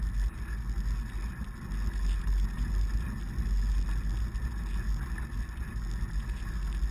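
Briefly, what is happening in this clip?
Steady wind rumble on the camera's microphone, mixed with the rolling noise of a fatbike's wide tyres on packed snow, while riding at speed.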